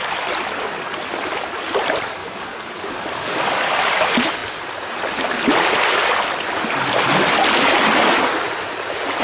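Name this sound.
sea waves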